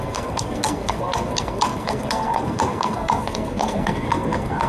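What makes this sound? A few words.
horse hooves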